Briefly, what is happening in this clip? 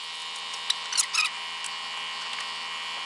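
A steady electrical hum with a few light, irregular clicks of a socket and extension on steel bolts.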